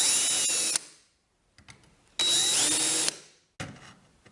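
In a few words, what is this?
cordless drill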